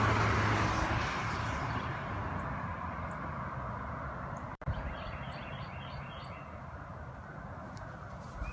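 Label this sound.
vehicle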